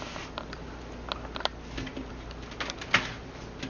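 Light knocks, clicks and scrapes as wooden hive parts and a sheet-metal screen are handled and set down on a table, several scattered sharp taps over a faint steady hum.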